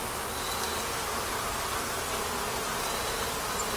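Steady hum of honeybees around an open hive being fed.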